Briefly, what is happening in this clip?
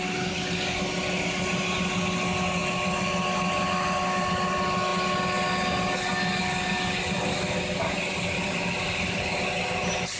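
Biesse Skill 1536 CNC router's spindle running and its cutter milling the wooden handrail part, a loud steady whine of several held tones over cutting noise.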